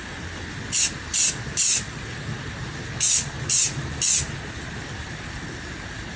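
Aerosol spray can of red paint spraying onto a paper leaf in short hisses: three quick sprays, then after a pause three more.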